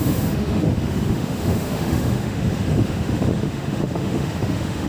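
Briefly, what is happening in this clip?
Wind buffeting the microphone over the noise of road traffic.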